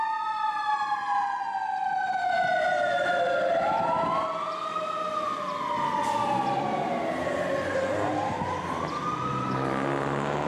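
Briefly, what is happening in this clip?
Fire truck siren wailing up and down.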